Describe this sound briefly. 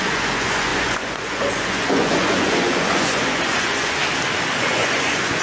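Steady hiss of background noise, with a few faint, brief murmurs of voices.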